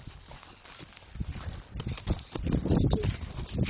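Handling noise from a phone: fingers rubbing and knocking over its microphone as it is carried about, an irregular rumbling scrape that grows louder about halfway in.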